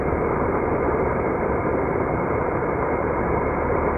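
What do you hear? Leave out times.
A car driving along a road: steady engine and tyre noise that rises and falls gently, with no sharp sounds.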